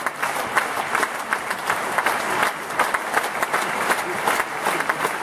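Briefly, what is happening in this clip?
Large theatre audience applauding at a curtain call: dense, steady clapping from many hands.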